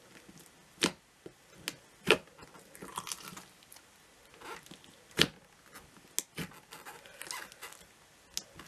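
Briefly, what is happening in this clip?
White slime being kneaded and stretched by hand with foam beads mixed in, giving irregular crunching and sharp popping sounds.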